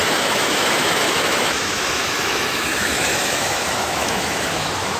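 Swollen Dangari river floodwater rushing fast over a roadside in a steady, full rush of water, somewhat quieter from just under two seconds in.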